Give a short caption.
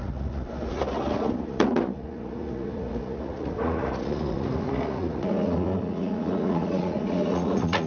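Boat engine running, its pitch shifting up and down.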